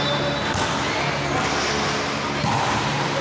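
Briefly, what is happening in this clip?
Volleyball being struck by players' hands during a rally: three sharp slaps.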